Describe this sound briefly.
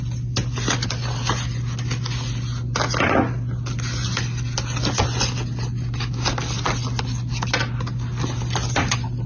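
Hands handling the stiff white paperboard packaging of an Apple Watch box: sliding and scraping along the cardboard inserts.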